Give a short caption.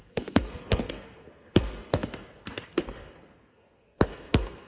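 "Ghost" 200-shot consumer firework cake firing: a rapid, irregular string of sharp bangs as shells launch and burst.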